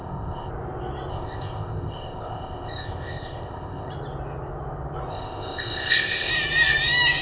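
An animal's high, wavering squeal, lasting about three seconds and starting about six seconds in, over a steady low hum and faint high chirps.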